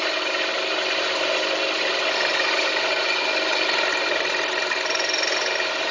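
Power tool cutting valve reliefs into a motorcycle piston crown, running steadily, with a thin high squeal that comes and goes about four to five seconds in.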